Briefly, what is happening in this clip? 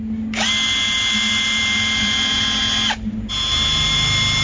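LVDIAN cordless impact wrench, freshly cleaned and regreased, run free with no load in three trigger pulls.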